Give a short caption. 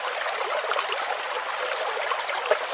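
Running water of a flowing stream, a steady even babble.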